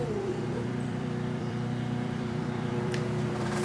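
Lawn mower engine running steadily outside, a constant droning hum. A small click about three seconds in.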